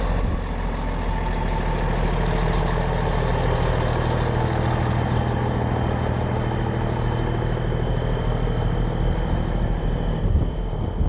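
Heavy tow trucks' diesel engines idling steadily, the nearest a heavy wrecker.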